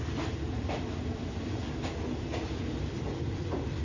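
Passenger carriage of a Thai express train rolling along a station platform. A steady low rumble is broken by five sharp clicks at uneven spacing as the wheels pass over rail joints.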